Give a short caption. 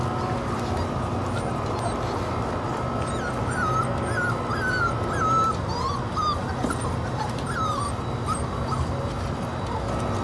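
A litter of six-week-old puppies whimpering and squeaking: many short, wavering high-pitched cries, thinning out after the first two thirds, over a steady low hum.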